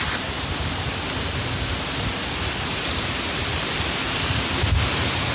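Steady outdoor wind noise: a hiss with an uneven low rumble of wind buffeting the microphone, and a single low thump about five seconds in.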